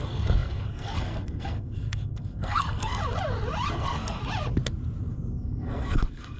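Spinning reel's drag buzzing as a hooked fish pulls line off, its pitch wavering up and down with the run. Near the end comes a single sharp knock.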